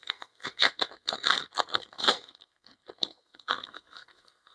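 Packaging crinkling and crackling as the supplied Ethernet cable is unwrapped by hand: a run of irregular crackles that thins out near the end.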